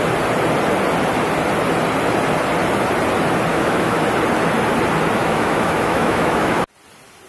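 Heavy rain pouring onto wet pavement, a loud even hiss that cuts off abruptly about seven seconds in and leaves a much quieter steady hiss.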